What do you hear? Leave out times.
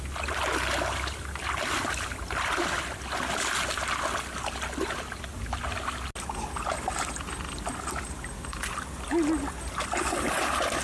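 Muddy shallow water sloshing and splashing as people wade through it and rake through the mud with their hands, in uneven swishes.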